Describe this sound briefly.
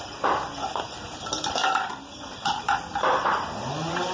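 Scattered light metallic clinks and rattles from wire birdcages and their metal feed cups.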